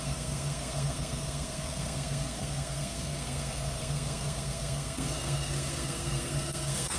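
Qidi X-One 2 3D printer humming steadily with its fans running while it heats. About five seconds in, a higher steady whine joins the hum, and a couple of brief clicks follow.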